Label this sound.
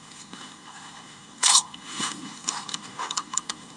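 camera shutter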